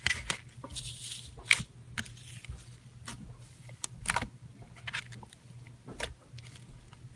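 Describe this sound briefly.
Foam beads being worked into purple slime by hand: irregular sticky crackling, popping and crunching as the bead-filled slime is squeezed and folded. A faint steady low hum runs underneath.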